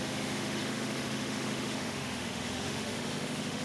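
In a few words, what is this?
car engine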